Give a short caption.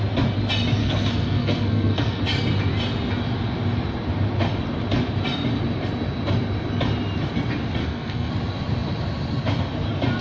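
Passenger coaches of an express train rolling past close by: a steady rumble of wheels on rail, with irregular sharp clicks and clacks as the wheels cross rail joints.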